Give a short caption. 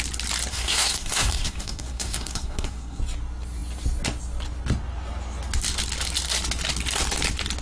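Foil trading-card pack wrappers crinkling and tearing as packs are opened, with cards shuffled through by hand and a few sharp card snaps.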